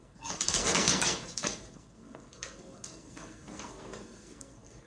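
A cat hissing at a dog: one loud hiss starting about half a second in and lasting about a second, followed by fainter, quieter sounds.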